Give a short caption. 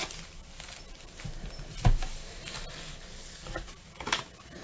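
A cardboard trading-card box being opened and its foil-wrapped card packs taken out and stacked: irregular rustling and scraping, broken by several sharp knocks as the packs and box are set down.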